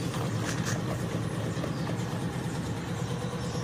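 A steady low hum like an idling engine, with faint scattered clicks of a goat chewing Oreo cookies in a metal basin.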